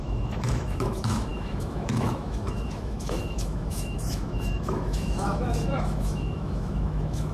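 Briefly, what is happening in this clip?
A basketball bouncing on a concrete court in play.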